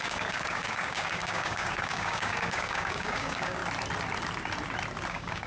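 Audience applause, a dense patter of claps, loudest at first and gradually dying away.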